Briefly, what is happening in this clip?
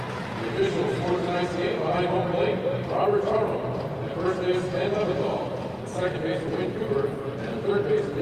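A single voice singing over a ballpark public-address system, echoing around the stadium, with long held notes over a low, steady crowd murmur.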